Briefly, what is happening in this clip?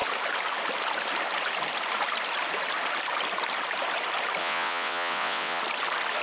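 Waterfall.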